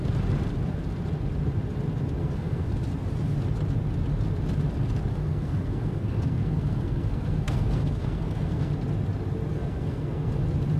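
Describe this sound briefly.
VW T5 van driving on a snow-covered road on studded winter tyres: a steady low rumble of engine and tyre noise, with a couple of brief clicks.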